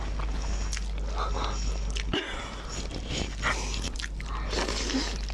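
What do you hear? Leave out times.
Gloved hands squishing and pulling at a large piece of boiled meat soaked in sauce, in irregular wet bursts.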